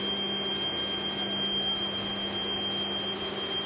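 A steady machine hum with a constant high-pitched whine running unchanged, under a faint murmur of voices.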